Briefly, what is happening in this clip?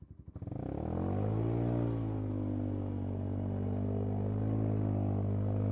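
Polaris ATV engine running low and uneven.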